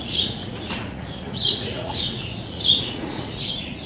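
A small bird chirping: short, high chirps that fall in pitch, repeated evenly a little more than a second apart, one of them doubled.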